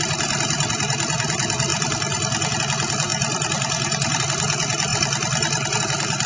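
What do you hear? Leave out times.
Small model hot-air Stirling engine running steadily under the heat of a burning Esbit solid-fuel tablet.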